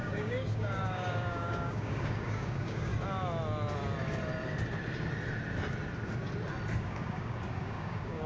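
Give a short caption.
Steady low rumble of a small kiddie train ride moving along its track, with a few drawn-out, sliding voice calls over it.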